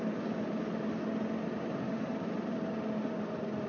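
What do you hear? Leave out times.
Guest tram running along at steady speed, heard from aboard: an even engine and drive hum with a couple of held tones throughout.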